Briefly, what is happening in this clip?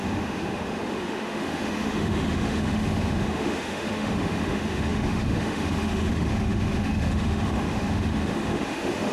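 Steady drone of a river motor ship's diesel engines under way, a hum of several steady tones over a constant noise, with an uneven low rumble.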